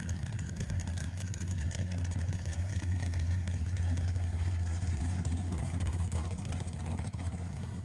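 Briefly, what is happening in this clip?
Drag race car's engine running at a loud, low idle.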